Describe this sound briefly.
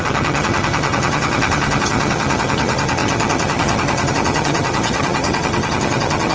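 Sailboat's engine running steadily under way, a fast, even pulsing over a strong low hum.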